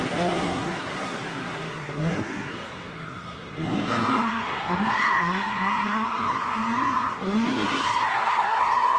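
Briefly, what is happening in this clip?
Lancia Stratos Stradale's Ferrari Dino V6 revving hard, its pitch climbing and dropping again and again, while the tyres squeal through powerslides. The squeal is the loudest sound and comes in three long stretches.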